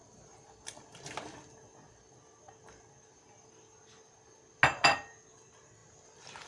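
Two sharp clinks against a cooking pot, a fifth of a second apart, about four and a half seconds in, after a fainter knock about half a second in.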